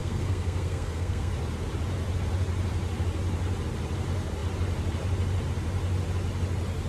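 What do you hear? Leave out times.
A passenger ferry's engines running steadily with a heavy low drone, over the hiss of the churning wake and wind.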